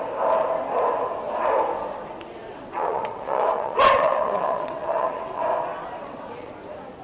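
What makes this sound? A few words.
dog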